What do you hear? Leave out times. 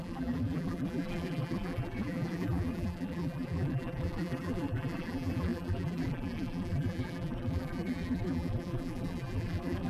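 Double-stack intermodal container cars of a long freight train rolling past, a steady loud rumble of steel wheels on rail.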